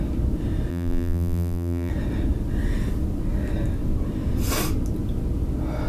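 A person breathing hard through a bodyweight squat set, a run of short heavy breaths, with one much sharper, louder breath about four seconds in.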